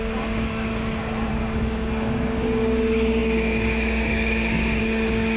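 Electric countertop blender running steadily as it blends pineapple-and-orange juice, a steady motor hum that grows louder and brighter about two seconds in.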